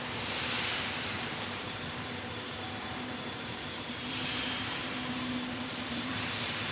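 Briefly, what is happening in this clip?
Iveco S-eWay electric truck moving slowly with its loaded low-bed trailer in a large hall: a steady hum and rolling noise with an even low tone throughout, echoing off the hall.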